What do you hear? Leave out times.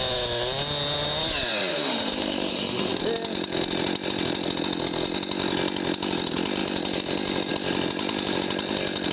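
Stihl MS261 C-M two-stroke chainsaw running at idle.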